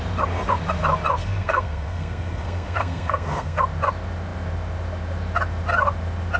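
Engine of a 1962 Volvo BM backloader running with a steady low hum. Several clusters of quick, short pitched pulses come over it.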